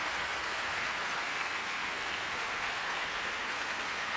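Steady applause from a large arena crowd.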